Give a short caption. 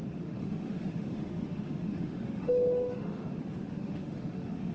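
Airbus A320 cabin noise at takeoff thrust: a steady low rumble of the jet engines and rushing air, heard from a window seat over the wing during lift-off and initial climb.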